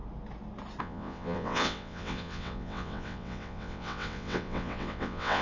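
Cosmetic packaging being handled: a small cardboard box and a plastic conditioner tube knocking and rustling in the hands, with a sharp knock about one and a half seconds in and a quick run of taps near the end.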